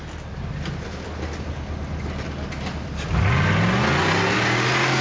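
Rock-racing buggy's engine running low with a few knocks, then about two and a half seconds in revving up sharply and holding at high revs as it climbs.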